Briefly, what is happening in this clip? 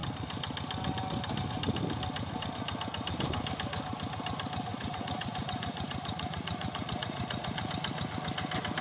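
Two-wheel hand tractor's single-cylinder diesel engine running steadily under load as it works a flooded rice paddy, with a rapid, even firing beat.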